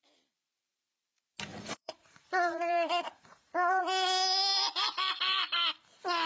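Baby laughing in a string of high-pitched bursts that starts about two seconds in, after near silence and a short burst of noise.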